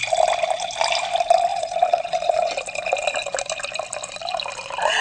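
Wine pouring from a bottle into a wine glass: a steady stream of liquid with small splashes, changing in pitch near the end as the pour tapers off.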